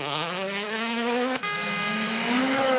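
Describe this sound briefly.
World Rally Car turbocharged four-cylinder engines at full throttle. First one car accelerates with its engine note climbing steadily.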